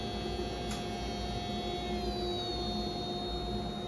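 ShopBot CNC router's spindle running with a steady whine as the bit cuts a wooden board; its high tones dip slightly in pitch about two and a half seconds in. A brief click about a second in.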